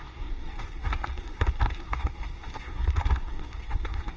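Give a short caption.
Mountain bike ridden over a rough dirt path: a steady clatter of small knocks and rattles from the bike over a low wind rumble.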